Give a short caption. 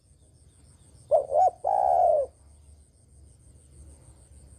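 Spotted dove (tekukur) cooing, given as a female's call to draw males into calling.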